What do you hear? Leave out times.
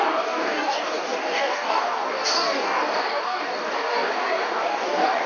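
Baseball stadium crowd chatter: many spectators talking at once in a steady murmur, with no single voice standing out.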